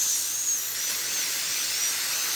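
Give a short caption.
Dental drill (handpiece with bur) whining as it cuts into a child's baby tooth. Its high whine wavers slightly in pitch over a steady hiss.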